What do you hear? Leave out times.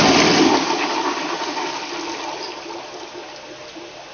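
Pressurised water and air from a hydrostatically tested water-rocket bottle venting through the launcher's abort valve into a bucket silencer.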